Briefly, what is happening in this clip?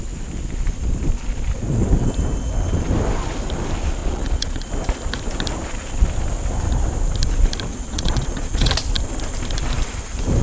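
Mountain bike descending a dirt singletrack, heard from a helmet-mounted camera: wind buffeting the microphone with a continuous rumble, and the clatter and knocking of the bike over the rough trail.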